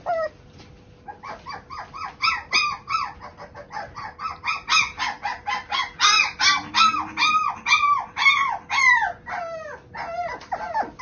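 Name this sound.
puppy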